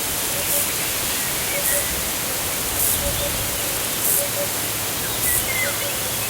Forest Ambience 1
A Simple forest Ambience recorded in Monte Gelato (Italy) during summer, using a Zoom H4n.